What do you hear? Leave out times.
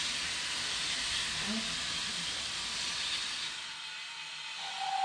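Steam locomotive, GWR Avonside 0-4-0 saddle tank no.1340 Trojan, hissing steam.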